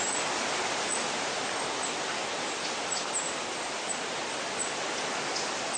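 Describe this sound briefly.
Steady forest ambience, a soft even hiss, with many brief, very high-pitched chirps and ticks scattered through it.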